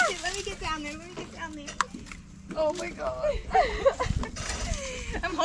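Women's voices exclaiming and laughing without clear words while a bass is being landed, over a faint steady hum. A low rumble comes in about three and a half seconds in.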